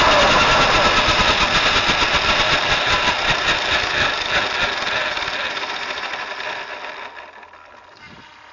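Electric RC helicopter's motor and main rotor spooling down after landing, the whine falling in pitch. The rotor's pulsing whoosh slows and fades away about six and a half seconds in.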